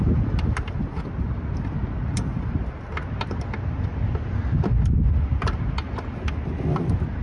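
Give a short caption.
Irregular clicks, clinks and knocks of hand tools and parts being handled in a car's engine bay as hoses are worked off the intake plenum.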